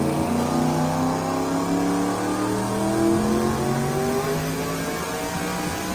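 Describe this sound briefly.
Engine of a Factory Five Racing '35 hot rod truck accelerating.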